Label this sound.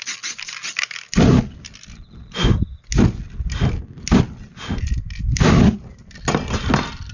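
spray can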